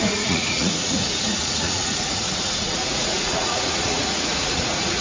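Steam locomotives hissing steadily as a steam-hauled train of coaches pulls slowly out of the station.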